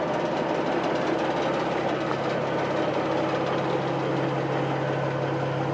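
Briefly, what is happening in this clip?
Heavy-truck diesel engine of a 1988 Peterbilt 357 idling steadily, heard from beside the chassis.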